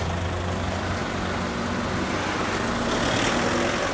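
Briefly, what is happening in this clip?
Honda CBR1000RR's inline-four engine idling steadily through a Moriwaki aftermarket exhaust.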